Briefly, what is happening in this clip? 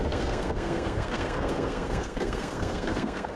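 Mountain bike riding fast downhill on a rough trail: steady wind buffeting the camera's microphone over a low rumble from the tyres, with scattered knocks and rattles from the bike.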